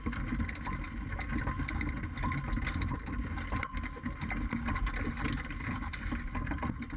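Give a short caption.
Steady rushing rumble picked up by the wing-mounted camera as the hang glider is wheeled across grass.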